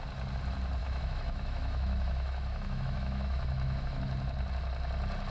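Ducati Panigale V2's 955 cc Superquadro V-twin engine idling, a deep, uneven beat.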